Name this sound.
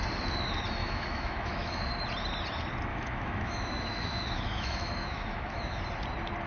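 kitten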